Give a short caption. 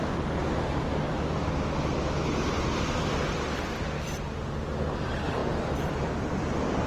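Ocean surf breaking and washing up a sandy beach.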